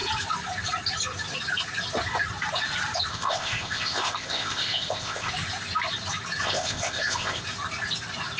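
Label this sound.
hose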